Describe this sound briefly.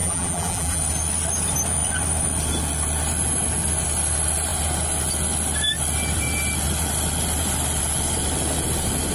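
Shantui SD22 crawler bulldozer's diesel engine running steadily while it pushes topsoil, with a constant high-pitched whine over the engine's low hum.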